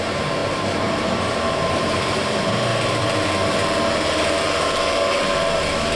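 Steady background noise with a faint hum running through it; no single sound stands out.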